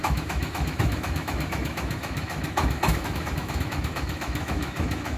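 Single-cylinder diesel engine of a công nông three-wheeled farm truck chugging steadily at low throttle as the truck creeps along. A few sharper knocks stand out, near the start and about two and a half seconds in.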